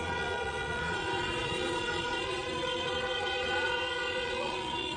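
Many car horns honking together in a street celebration, long held blasts at several different pitches overlapping one another, over the low rumble of idling traffic.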